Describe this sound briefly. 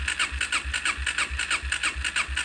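Electric starter cranking a 2007 Suzuki LT-Z400's single-cylinder four-stroke engine with the spark plug out, throttle open and a compression gauge in the plug hole: a compression-test crank.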